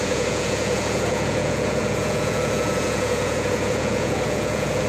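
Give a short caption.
Large band sawmill running steadily, its blade ripping lengthwise through a big trembesi (rain tree) log: a constant whine over the dense noise of the cut, holding even throughout.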